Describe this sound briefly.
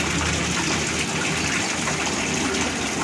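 Steady rushing, water-like noise with a low hum underneath.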